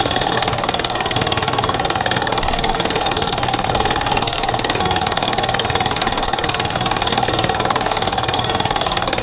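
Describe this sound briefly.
A steady machine hum with several held tones, unchanging throughout.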